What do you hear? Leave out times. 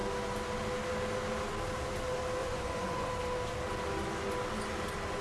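Electric trolleybus running at a steady speed through a rock tunnel, heard from inside the cabin: a continuous rumble of the ride with a steady, even-pitched whining hum over it.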